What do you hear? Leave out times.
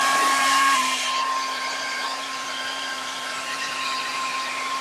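Hair dryer running steadily, blowing on wet acrylic paint to dry it: a steady motor whine over rushing air.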